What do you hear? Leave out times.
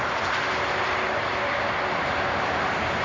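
Steady engine noise with faint, held whining tones that come and go.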